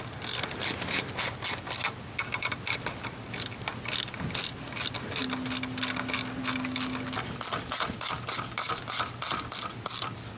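Hand ratchet wrench clicking in runs of quick strokes, about three clicks a second, as the carriage-bolt nuts on a steel mast-to-mast mount bracket are tightened down.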